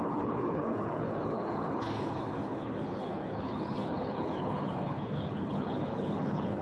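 Twin-engine jet airliner climbing overhead after takeoff, its engines giving a steady, distant rumble.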